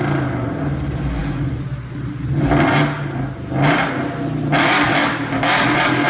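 Lada Priora with a loud aftermarket exhaust being revved while standing, the engine note swelling several times, with crackling bursts at the peaks.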